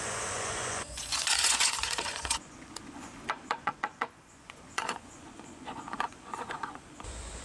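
A cordless work fan runs with a steady whir for about a second. Then come metal clinks and taps from handling a stovetop moka pot and its coffee-filled filter basket: a quick rattle of small clinks, four sharp taps in quick succession, one more tap and a few lighter knocks. A low steady rumble starts near the end.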